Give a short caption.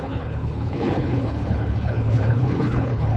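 A Ferrari's V8 engine running at low revs as the car creeps forward.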